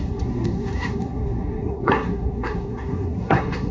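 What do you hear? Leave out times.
Steady mechanical hum of kitchen equipment, with a few sharp metal clinks and knocks.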